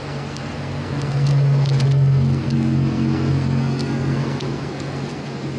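Steady electric motor hum that swells about one and a half seconds in, with a few light clicks.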